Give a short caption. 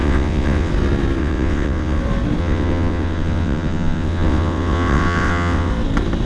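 Yamaha R3's 321 cc parallel-twin engine through a Leo Vince full-system exhaust, heard from the rider's seat while riding.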